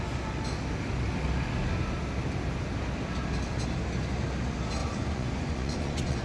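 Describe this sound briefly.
Loaded truck's engine running steadily as it rolls slowly down a ferry's ramp, over a continuous low rumble.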